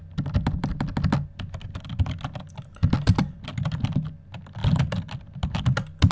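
Typing on a computer keyboard: quick runs of key clicks broken by short pauses, as shell commands are typed.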